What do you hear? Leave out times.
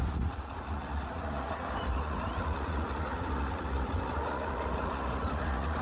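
An engine idling steadily with a low hum.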